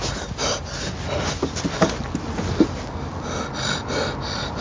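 A teenager panting hard, out of breath from running, with quick breaths about twice a second from a little past halfway. Scuffs and knocks from moving bodies come before the panting sets in.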